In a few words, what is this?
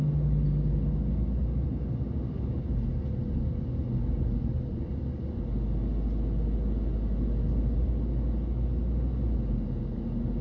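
car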